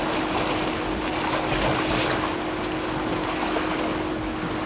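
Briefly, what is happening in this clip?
Wind and sea noise of a recording made on open water, with a steady hum throughout.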